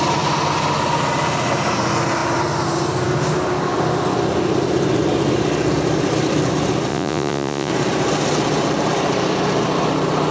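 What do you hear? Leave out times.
Norfolk Southern diesel freight locomotives, several units working together, running loud and steady with a drone of engine tones.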